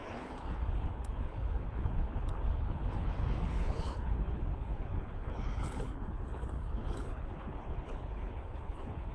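Steady low rumble of wind on the microphone with tyre and road noise from a Jueshuai electric scooter being ridden.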